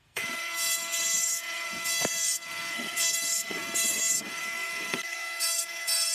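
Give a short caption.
Wooden pallet blocks tumbling out of a container and clattering onto a concrete floor.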